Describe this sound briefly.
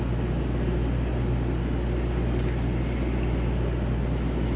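Steady low mechanical hum with a faint even hiss: room background noise, unchanging throughout.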